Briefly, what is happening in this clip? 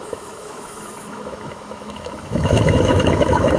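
Scuba diver breathing through a regulator underwater.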